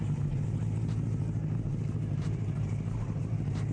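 A car engine idling steadily, with an even low hum that holds at one pitch.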